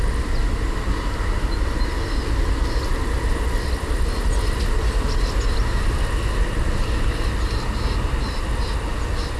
stilte ? met de trein op de achtergond
Leiden, The Netherlands, 2 September 2011